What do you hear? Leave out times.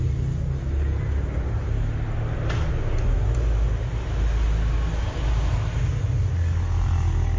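Yamaha RX-King's two-stroke single-cylinder engine running steadily at low revs.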